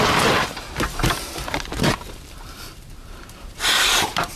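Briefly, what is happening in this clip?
Yamaha Tri-Moto three-wheeler's engine revving in irregular bursts as it spins donuts on ice, with its tyres throwing up snow.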